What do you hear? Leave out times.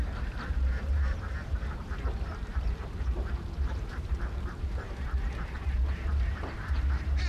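A large flock of ducks quacking on the water, many calls overlapping.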